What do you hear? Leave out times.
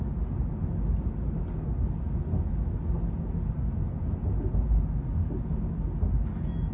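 Chiba Urban Monorail suspended monorail car, heard from inside: a steady low rumble.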